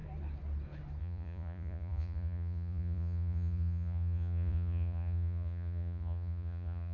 碧湖公園, Taipei City - Walking through the park
A lot of people walk along the lake, Frogs sound, Insects sound, Birdsong, Traffic Sound, Aircraft flying through
4 May, 11:25